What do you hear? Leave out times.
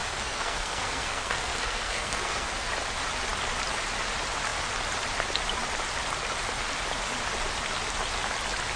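Steady water ambience, an even hiss like rain or running water, with scattered faint drop-like ticks.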